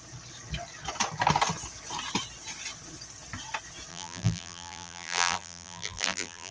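Pork simmering in a wok of soy sauce and vinegar: irregular bubbling pops and crackles, with a short hiss about five seconds in.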